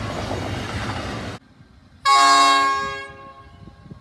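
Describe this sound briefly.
Freight train wagons rolling past with a steady rumble. After a sudden cut comes a run of diesel locomotive horn blasts from several trains, each a chord of several notes.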